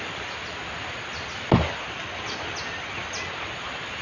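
A single sharp chop of an axe blade being driven into a wooden log, a little under halfway through, over a faint steady outdoor background hiss.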